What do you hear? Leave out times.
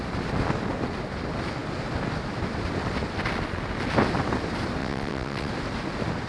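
Wind rushing over the microphone of a camera on a moving bicycle: a steady rough rush with a few short louder gusts.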